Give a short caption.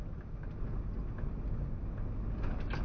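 Low steady rumble of a lorry's diesel engine and tyres heard from inside the cab while driving slowly, with a few faint clicks.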